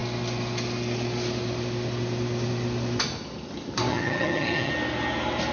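Kenmore dishwasher running with a steady motor hum. About two and a half seconds in it cuts out with a click for under a second, then starts again with a thin high whine added.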